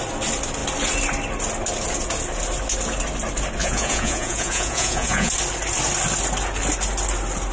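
A dog making faint small noises, with scattered soft clicks and taps, a little busier about halfway through; otherwise quiet.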